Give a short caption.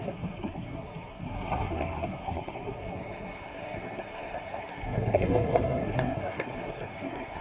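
Muffled underwater sound: a steady rush of water with several louder bursts of bubbling.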